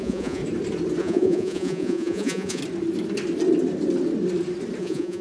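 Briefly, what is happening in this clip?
Buchón Gaditano pouter pigeons cooing, several birds at once, their low wavering coos overlapping into an unbroken chorus.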